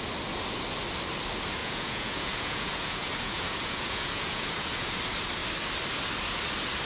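Swollen mountain stream rushing in spate, a loud, steady wash of water.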